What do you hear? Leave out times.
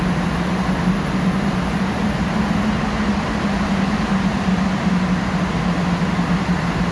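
Steady road noise heard inside a moving car's cabin in a road tunnel.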